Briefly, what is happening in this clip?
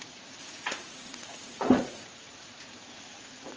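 Scrambled eggs and sliced potatoes sizzling steadily on a Blackstone steel flat-top griddle.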